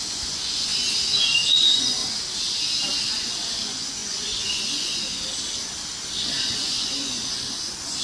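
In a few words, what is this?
insects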